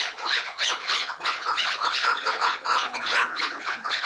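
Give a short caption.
Several chukar partridges calling together in an agitated squabble.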